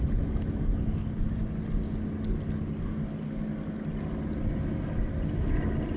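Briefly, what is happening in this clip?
Motorboat engine droning steadily, a low hum.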